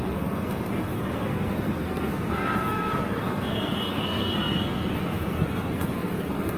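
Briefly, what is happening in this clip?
City street traffic.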